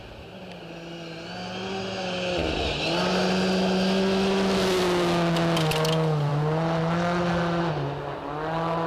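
Rally car's engine at high revs, growing louder as it approaches on gravel; its note dips and climbs again several times through the bend. It passes close, with gravel spraying from the tyres.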